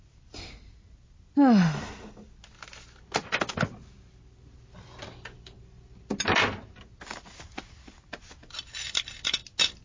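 A short sigh that falls in pitch, then a couple of sharp thumps, and near the end a quick run of clicks and metallic rattles as someone handles a wheelchair and pushes up out of it.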